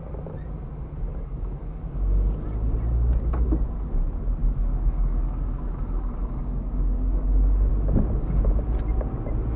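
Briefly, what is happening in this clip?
Car engine and road rumble heard from inside the cabin while driving in city traffic, a deep low rumble that swells and eases with speed.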